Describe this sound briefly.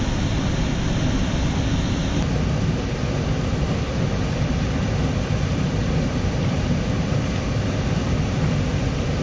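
Steady rushing roar of a waterfall pouring into a rock pool, a deep, even rush of water with no break.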